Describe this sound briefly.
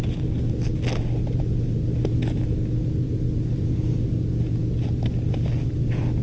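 A steady low rumble with a few faint scattered clicks.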